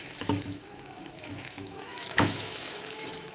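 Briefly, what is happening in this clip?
Egg omelette sizzling in hot oil in a small pan while a spoon stirs and beats it, knocking against the pan a few times.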